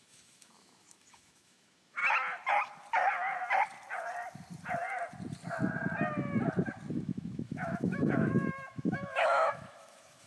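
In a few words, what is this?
beagle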